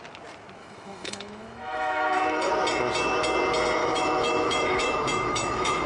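Diesel locomotive horn on the approaching CP Holiday Train, sounding a long, steady chord that starts about one and a half seconds in. Alongside it there is a rapid, even clanging about four times a second.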